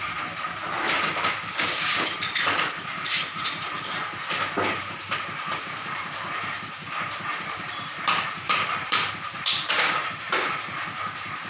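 Irregular metal clinks and knocks of a steel switch mold being opened and handled at a hand-operated screw press, over a steady machine hum; the knocks come thicker and louder in the last few seconds.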